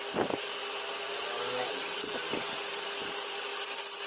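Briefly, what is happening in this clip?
Light hand-work sounds from cleaning an LED TV panel on the bench: scattered small clicks and short rubbing scratches, about half a dozen, over a steady hum.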